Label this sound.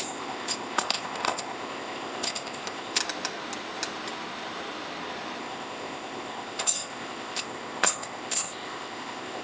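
kitchen noise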